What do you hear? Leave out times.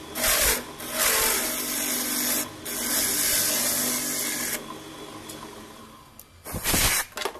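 A wood lathe turning hollows the inside of a goblet of hard mastic wood: the tool cuts in repeated passes, a loud scraping hiss, broken by short pauses when the tool comes off the wood.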